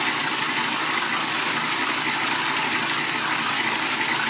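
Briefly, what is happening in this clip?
Electric food processor motor running steadily at full speed, its blade grinding raw fish into a paste.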